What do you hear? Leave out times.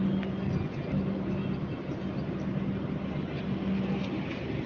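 Steady low hum and background noise of an Indian Railways passenger train at the station platform, with no horn or clear wheel clatter.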